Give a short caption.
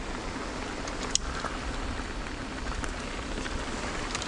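A mountain bike descending a rough dirt trail, heard from a GoPro on the bike or rider: wind buffets the microphone over a steady crunch and clatter of tyres on loose ground and the rattle of chain and frame.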